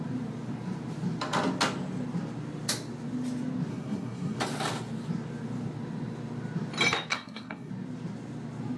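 Metal and ceramic clinks and knocks as a portafilter and a ceramic cup are handled at a Synesso espresso machine: a handful of separate sharp hits, the loudest a ringing cluster near the end as the cup is set down. A steady low hum runs underneath.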